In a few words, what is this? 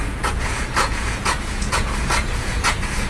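scissors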